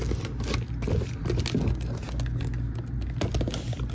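Scattered light clicks and scrapes of a cardboard shipping case and a knife being handled, over a steady low room hum.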